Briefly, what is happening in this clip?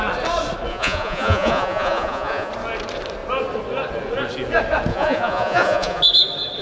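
Players shouting and calling to each other, echoing in a large indoor sports hall, with the sharp thud of a soccer ball being kicked now and then.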